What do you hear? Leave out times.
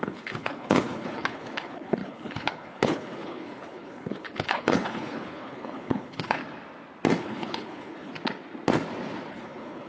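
Aerial fireworks going off in a string of sharp bangs.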